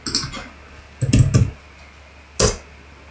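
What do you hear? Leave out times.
Computer keyboard keystrokes typing a short word in a few quick strokes.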